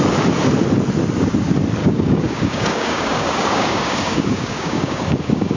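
Choppy lake waves breaking and washing onto a shore heaped with zebra mussel shells, with strong wind buffeting the microphone as a heavy, uneven rumble.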